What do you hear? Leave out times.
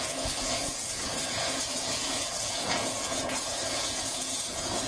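Stick-welding (shielded metal arc) electrode arc crackling and hissing steadily while a practice bead is run on flat steel plate.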